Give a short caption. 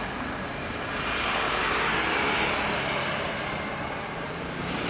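Airbus A320neo's CFM LEAP-1A jet engines at takeoff power as it accelerates down the runway. The sound is a broad, continuous rushing noise that swells and fades several times.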